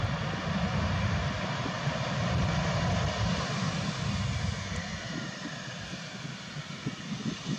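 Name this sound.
jet engine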